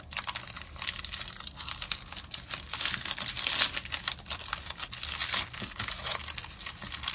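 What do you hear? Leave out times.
Foil Yu-Gi-Oh! booster pack wrapper being torn open and crinkled by hand.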